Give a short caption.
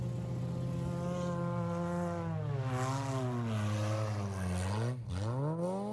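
Battered Honda sedan derby car driven hard through mud and slush.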